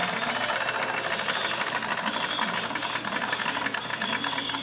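Inderle IDL-4U3 car carpet overedge sewing machine running at speed, a fast, steady mechanical rattle of stitching.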